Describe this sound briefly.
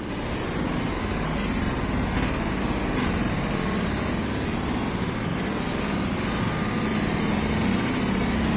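Steady, continuous hum of road traffic.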